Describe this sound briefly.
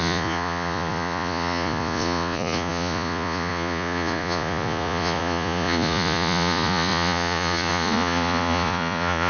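Steady low mechanical hum over a haze of background noise, broken by a few sharp clicks.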